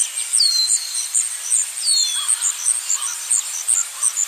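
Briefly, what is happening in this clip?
Forest ambience.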